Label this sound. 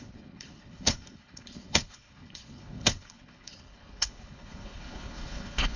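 rifle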